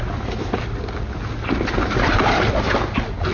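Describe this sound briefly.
English bulldog puppies whimpering and grunting in short calls, with scratching and shuffling of paws as they clamber about in a fabric wagon.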